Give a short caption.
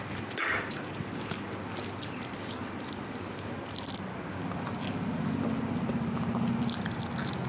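A person chewing and eating rice and curry close to the microphone: wet mouth sounds and chewing.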